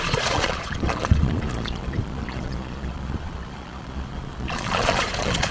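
Yellow Labrador splashing in shallow water with its head under the surface, nosing about on the bottom. Near the end it lunges out with a louder burst of splashing. Wind rumbles on the microphone throughout.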